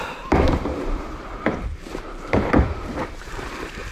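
A few sharp knocks: the loudest about half a second in, then lighter ones near the middle and a quick pair a little later.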